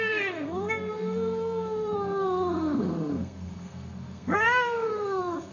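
A cat crying out in long, drawn-out meows while its foreleg is held and handled for wound care. Three calls: one ending just after the start, a long one that drops in pitch at its end, and a shorter one near the end.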